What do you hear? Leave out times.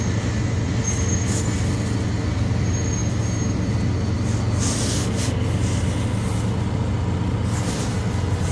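Inside a Volvo B290R city bus under way: the rear-mounted diesel engine and road noise make a steady low drone through the cabin.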